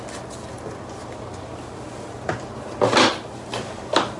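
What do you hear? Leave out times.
Near-quiet room tone.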